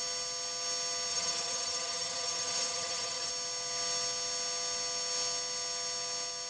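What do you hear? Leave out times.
High-speed electric motor spinning steadily at about 30,000 rpm on a test rig, giving a steady high-pitched whine made of several tones over a loud hiss.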